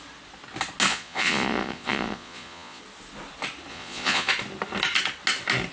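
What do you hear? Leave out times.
Irregular sharp clicks and light taps on a wooden tabletop from a kitten's wand-toy play.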